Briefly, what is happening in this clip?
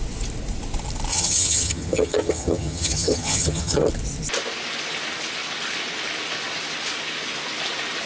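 Small knives peeling red onions by hand: scattered crisp clicks and crackles of dry onion skin, with a few louder knocks.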